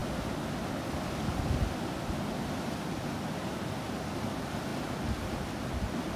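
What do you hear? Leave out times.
Steady rushing of whitewater from a river standing wave: rapids churning continuously.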